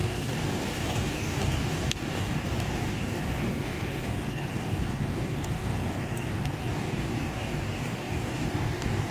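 Steady rain falling during a thunderstorm, with a few sharp ticks of single drops.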